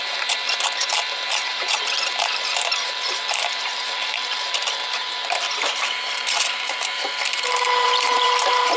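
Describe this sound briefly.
Plastic drink bottles and cans being loaded by hand into a vending machine's spiral coil shelves: quick, irregular clicking and clattering of plastic and metal against the wire spirals.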